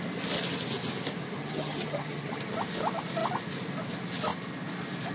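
Guinea pigs moving through hay bedding with faint, repeated rustling, and a quick run of short, faint rising squeaks about three seconds in, with a couple more later.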